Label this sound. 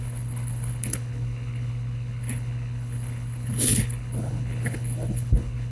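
aerosol spray can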